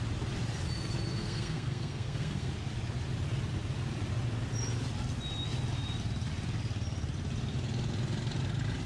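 Steady street traffic: a constant low engine rumble from passing vehicles under an even hiss of rain and wet road, with a few brief high-pitched squeaks.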